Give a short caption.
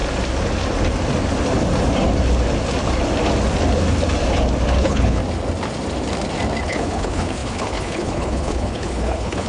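Deep, steady rumble of a Herrenknecht tunnel boring machine's cutterhead grinding through the last rock of the tunnel face just before breakthrough, mixed with the hiss of water hoses spraying the face.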